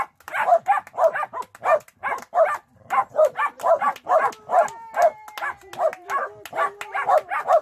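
A pack of Hungarian Puli dogs barking continuously and overlapping, about two to three barks a second, mixed with people clapping their hands. Around the middle one dog holds a longer, steadier note among the barks.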